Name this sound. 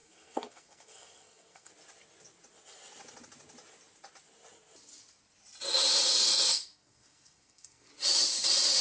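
spray can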